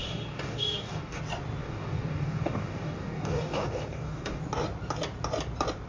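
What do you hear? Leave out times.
Flat hand file rasping across a Ford Figo key blade, cutting the key's notches by hand.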